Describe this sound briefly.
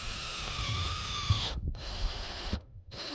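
Cordless drill-driver driving a screw into a wooden roof beam.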